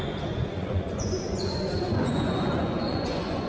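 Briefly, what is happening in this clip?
Basketball shoes squeaking on a hardwood gym floor: several short, high squeaks over indistinct chatter, echoing in a sports hall.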